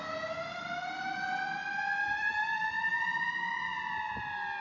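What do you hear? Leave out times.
Fire department ladder truck pulling out and driving past, its heavy engine and tyres loud.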